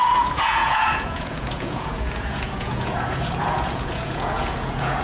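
Rodents crowded in a metal box trap scrabbling and rustling in the grain bedding, a steady crackling rustle. About half a second in come two short, loud animal calls.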